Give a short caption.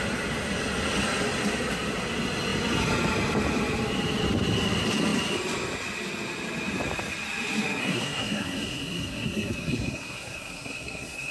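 An R160 subway train pulling into a station: a rumble and clatter that builds as it passes close by.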